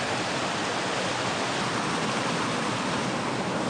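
Shallow mountain river rushing over a small rocky rapid: a steady, even rush of water.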